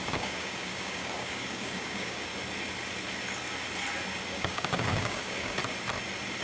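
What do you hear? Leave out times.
Model steam locomotive's sound system playing a steady steam hiss as the train runs, with scattered light clicks.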